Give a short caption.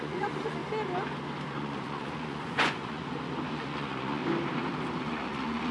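Steady rushing noise from the swollen, flooding river at the bank, with a low steady engine drone underneath, likely heavy machinery.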